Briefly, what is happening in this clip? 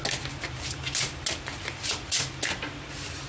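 A tarot deck being shuffled by hand.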